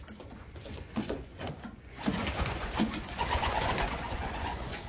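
Racing pigeons cooing in the loft, with short low coos and a louder stretch of rustling and clattering in the middle.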